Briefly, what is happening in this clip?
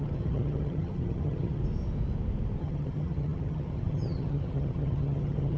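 Steady low outdoor rumble, like wind on the microphone or distant traffic.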